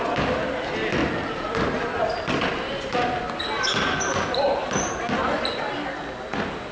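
A basketball being dribbled on a hardwood gym floor, a sharp bounce roughly every half second, with a few short high squeaks of shoes on the court and voices in the background.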